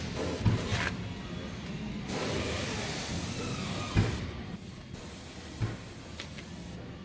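Spray gun spraying asphalt-emulsion undercoating compound into a wheel well, hissing in bursts that start and stop, with a few sharp clicks. The longest and loudest burst lasts about two seconds, starting about a third of the way in.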